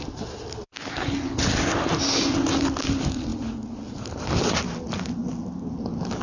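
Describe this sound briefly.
Footsteps crunching irregularly over thin snow and frozen grass, with phone handling noise.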